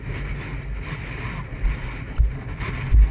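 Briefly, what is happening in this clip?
Longboard rolling downhill on asphalt: steady rumble of the wheels on the road mixed with wind buffeting a GoPro's microphone.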